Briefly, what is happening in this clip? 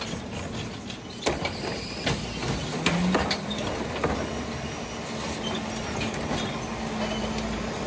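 McNeilus rear-loader garbage truck running at the curb while recycling is tipped into its hopper and packed: diesel engine and packer hydraulics, with clattering knocks and bangs of plastic carts and recyclables.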